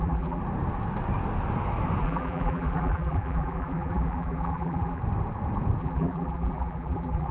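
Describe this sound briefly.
City bike riding along a paved cycle path, heard from a handlebar-mounted camera.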